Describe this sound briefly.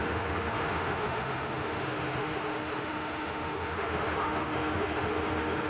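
Large metal spinning lathe running with a big sheet-metal dish turning on its form while a hand lever tool presses the metal over it: a steady mechanical drone with two steady hum tones.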